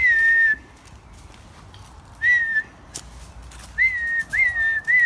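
Whistles calling a dog back: five high, steady, smooth notes with a slight rise at the start of each. One longer whistle comes first, then a short one, then three quick ones in a row near the end.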